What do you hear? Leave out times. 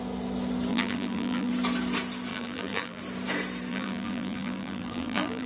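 Belt-driven herb grinding machine running with a steady hum, with irregular clicks and rattles as dried leaves are fed into it.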